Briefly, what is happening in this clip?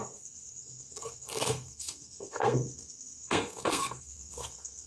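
Scattered sharp clicks and snaps as moringa drumstick pods are cut into pieces.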